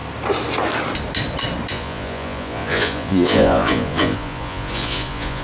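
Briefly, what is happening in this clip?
Scattered metallic clinks and taps of steel hub parts and studs being handled and set down on a truck's front wheel hub, a few sharp ones standing out, over a faint steady background hum.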